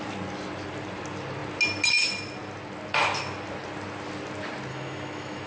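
Two sharp clinks of metal cookware, about one and a half and three seconds in, the first the louder and ringing briefly, over a low steady background hum.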